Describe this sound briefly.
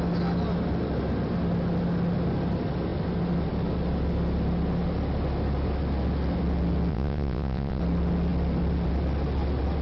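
Small plane's engines and propellers droning steadily, heard from inside the cabin: a loud, even drone with a deep hum and a steady low tone that dips briefly a couple of times.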